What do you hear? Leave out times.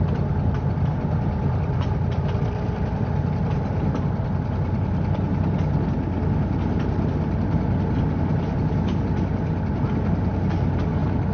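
Diesel engine of a narrow-gauge train running steadily under way, with a low hum and a constant whine, over scattered sharp clicks from the wheels on the track.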